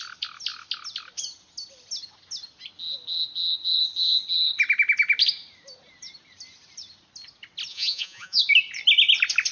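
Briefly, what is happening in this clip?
Common nightingale singing.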